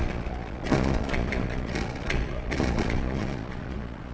rosario: cathedral, noto - cathedral, noto
Noto Syracuse, Italy, 30 December